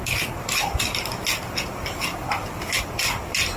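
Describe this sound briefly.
Black plastic phone-mount clamp of a tripod being pulled open and worked by hand: a run of light, irregular plastic clicks and rattles.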